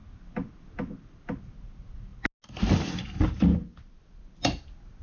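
Cardboard box and steel tape measure being handled: a few light clicks, then a short rustling scrape and a thump about three and a half seconds in, and one more click near the end.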